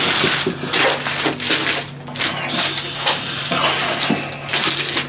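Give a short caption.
Paper and foil fast-food wrappers crinkling and rustling as wrapped burgers and food are handled and moved about on a table.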